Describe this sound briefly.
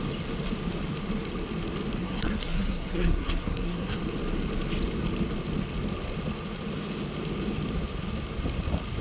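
Steady low rumble of wind on the microphone and road noise from a moving bicycle.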